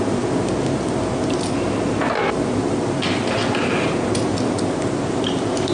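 Small objects handled on a tabletop: a few light clicks and taps over a steady background hiss, with one brief louder rustle about two and a half seconds in and a cluster of clicks near the end as a practice nail tip on its stand is set down.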